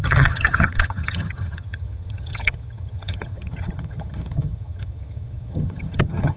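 Underwater noise picked up by a GoPro in its waterproof housing: a steady low rumble with scattered clicks and knocks, and one sharp knock near the end.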